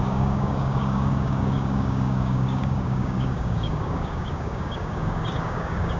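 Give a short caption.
Foam RC airplane's motor and propeller running in flight.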